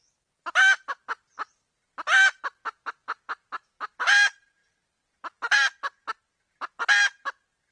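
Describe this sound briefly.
Red junglefowl hen clucking.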